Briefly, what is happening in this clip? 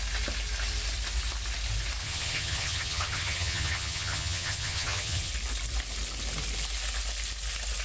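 Fish frying in hot oil in a shallow frying pan, a steady crackling sizzle. A steady low rumble runs underneath.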